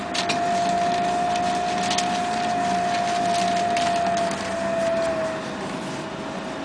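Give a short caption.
Electric whine of a Bogdan trolleybus's traction drive, heard from inside the passenger cabin.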